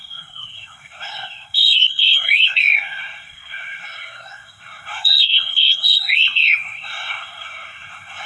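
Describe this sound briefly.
Oriental magpie-robin singing.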